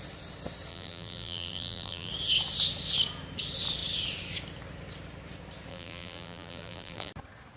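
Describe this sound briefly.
Newborn long-tailed macaque screaming in distress at being pulled from its mother.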